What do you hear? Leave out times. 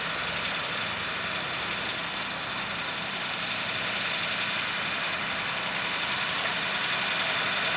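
John Deere 6R 215 tractor's six-cylinder diesel engine running steadily under load as it pulls a five-furrow plough through the soil, growing gradually louder as the tractor draws nearer.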